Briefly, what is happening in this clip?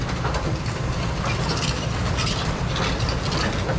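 Caterpillar 335 excavator's diesel engine running under load, with irregular clatter and scraping of rock and steel from the machine working stone.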